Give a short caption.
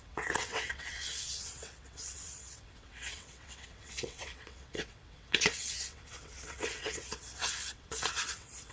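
Sheets of printed sticker paper being handled and shuffled.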